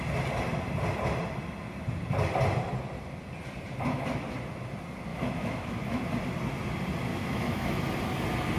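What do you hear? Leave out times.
Nishitetsu Tenjin Ōmuta Line electric train moving at the platform: a motor whine made of several tones that slowly glide up and down in pitch, over the rumble of the wheels.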